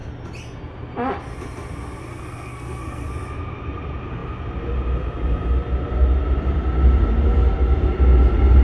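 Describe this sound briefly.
Inside a Korail electric commuter train car pulling away.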